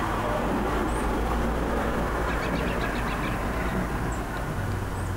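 Outdoor background with a steady low rumble, a few faint high bird chirps now and then, and a quick run of soft ticks about two and a half seconds in.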